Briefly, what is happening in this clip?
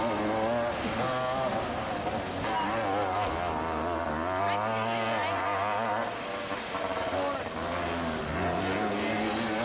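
Outlaw dirt kart engine at racing speed.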